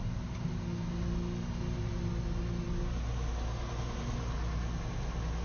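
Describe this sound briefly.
Caterpillar 140H motor grader's diesel engine running steadily as the grader is driven, heard from inside the cab.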